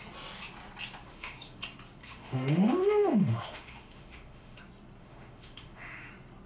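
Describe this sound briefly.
A man chewing a mouthful of raw beef, with small clicks of mouth and chopsticks.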